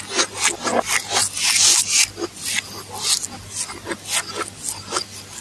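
Close-up eating sounds: crunching and chewing of food with soft mouth clicks, in a scatter of short crackles that are loudest a little past one and a half seconds in.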